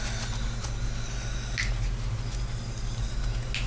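A steady low hum with two short, sharp clicks about two seconds apart.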